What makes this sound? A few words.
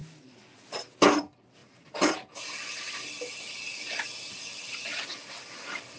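water tap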